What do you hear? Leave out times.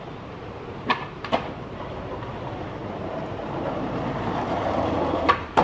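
Skateboard wheels rolling on rough asphalt, growing louder as the board comes closer.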